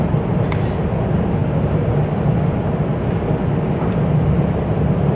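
A steady low rumble of room noise, even and unchanging, with no speech.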